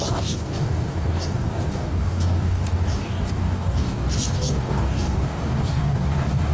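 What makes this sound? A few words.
chicken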